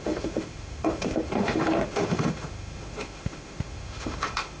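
Plastic clicks and knocks from the AEG PowerForce vacuum cleaner's hinged lid and filter housing as they are handled and pressed. The lid will not shut properly. There is a quick run of clicks between about one and two and a half seconds in, then a few fainter ones near the end.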